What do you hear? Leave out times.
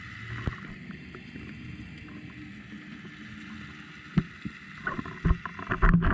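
Muffled underwater noise picked up by a submerged action camera in its waterproof housing.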